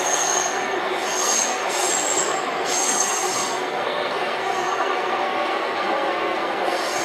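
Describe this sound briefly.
Electric commuter train running past.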